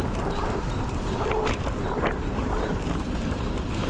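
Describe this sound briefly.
Steady low rumble of wind buffeting the microphone, with a few faint clicks and rattles.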